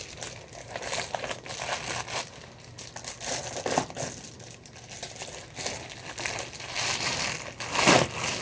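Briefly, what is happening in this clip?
Amazon shipping mailer crinkling and rustling as it is handled and opened by hand.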